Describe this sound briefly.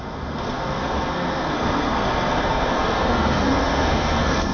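Steady background hubbub of location sound.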